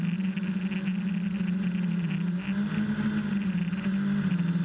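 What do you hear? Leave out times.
Quadcopter's electric motors and propellers heard from its onboard camera: a steady, loud buzz whose pitch repeatedly dips and rises as the throttle is worked.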